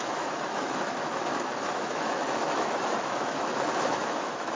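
Heavy rain falling on a truck's roof and windows, heard from inside the cab as a steady, dense hiss.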